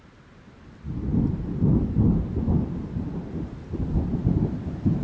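Thunder: a low rolling rumble that sets in about a second in and keeps going, swelling and fading.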